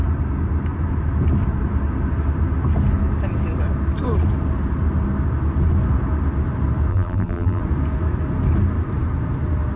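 Road noise inside a moving car: a steady low rumble of tyres and engine at highway speed.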